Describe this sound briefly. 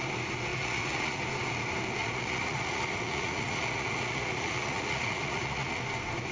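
Carrier jet aircraft engines running on the flight deck, a steady rumble with a high whine.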